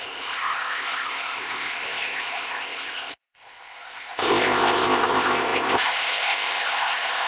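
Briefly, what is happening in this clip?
Top-loading washing machine filling with water: a steady rush of water into the tub.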